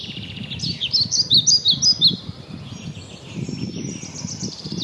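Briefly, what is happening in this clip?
Songbirds singing.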